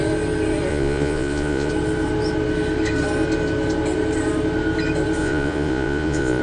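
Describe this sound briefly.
Cat 908H2 compact wheel loader running steadily under load while plowing snow, heard from inside its cab: a low diesel drone with several steady whining tones over it.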